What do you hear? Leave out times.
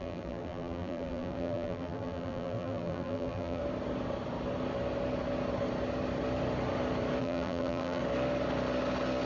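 1987 ATV's small engine approaching at a steady pitch, growing steadily louder.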